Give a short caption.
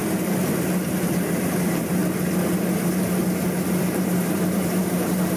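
Light propeller plane's engine and propeller droning steadily, heard inside the cabin.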